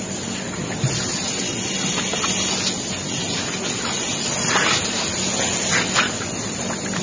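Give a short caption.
Water jetting from a garden hose's pistol-grip spray nozzle and splashing on a tiled floor.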